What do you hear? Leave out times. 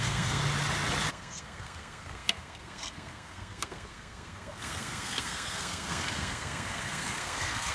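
Cars driving through a rain-flooded street: tyres splashing through standing water over the steady noise of heavy rain, with the noise swelling as each car passes.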